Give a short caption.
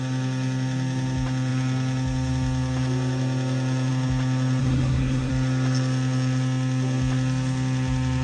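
Hummingbird BRONC V2 wireless rotary tattoo pen running with a 14-round shader cartridge: a steady electric motor hum while it works into silicone practice skin.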